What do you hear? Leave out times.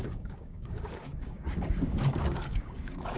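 Wind buffeting the microphone over water slapping against the hull of a small boat, with scattered knocks.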